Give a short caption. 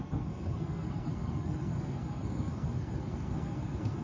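Gas furnace running with a steady low rumble.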